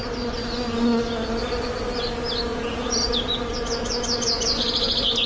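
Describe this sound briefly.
Hundreds of honey bees foraging on a blossoming cherry tree, heard as a faint, steady buzz. Birds sing over it.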